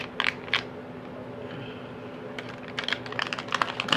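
Light clicking and tapping of small hard plastic pieces as press-on nails and their plastic packaging are handled. There are a few sharp clicks near the start and a quick run of clicks near the end, over a faint steady hum.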